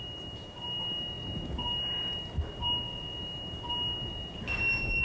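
Hospital medical-equipment alarms beeping: a high steady alarm tone with a fainter, lower beep repeating about once a second. Near the end a second, harsher alarm starts, sounding in beeps of roughly a second each.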